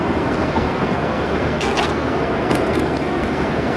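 Boeing 777-200's twin jet engines at takeoff power, heard distant and head-on: a steady roar with a faint hum as the airliner begins its takeoff roll.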